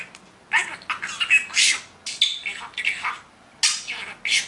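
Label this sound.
budgerigar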